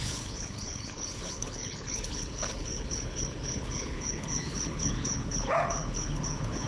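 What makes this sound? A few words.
insect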